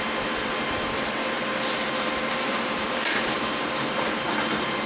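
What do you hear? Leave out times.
Steady background hum and hiss of a small room, as from an air conditioner or fan running.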